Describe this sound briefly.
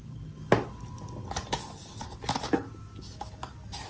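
Hands handling product packaging.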